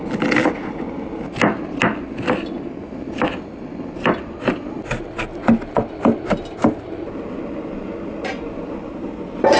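Large kitchen knife chopping onion on a wooden cutting board: irregular sharp knocks that quicken to about three a second, then stop. Two more knocks come near the end.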